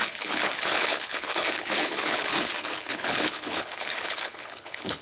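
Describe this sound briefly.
Plastic mailing bag crinkling and rustling as hands pick and pull at it to open it, with many short irregular crackles.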